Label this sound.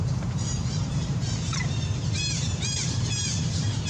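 bird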